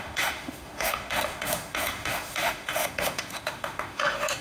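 A wooden pestle knocks in a large mortar while a metal spoon clinks and scrapes against the bowl, pounding and tossing shredded green papaya for Lao/Isan papaya salad. The knocks come irregularly, about three or four a second, and stop just before the end.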